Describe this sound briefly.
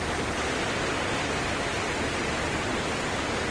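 Sea waves breaking and washing up a sandy beach.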